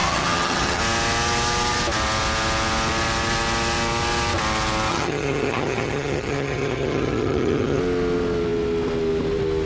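Ducati Panigale V4's 90-degree V4 engine heard from an onboard camera at speed on track, its engine note falling steadily and breaking briefly a few times, over a rush of wind noise.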